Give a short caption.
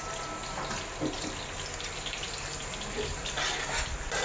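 Minced garlic sizzling in hot oil in a wok.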